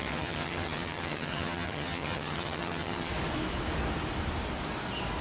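Steady, even rushing noise of falling water.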